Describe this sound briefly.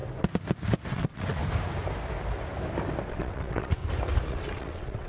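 Aerial fireworks display: shells bursting in a steady barrage of sharp bangs over continuous low booming.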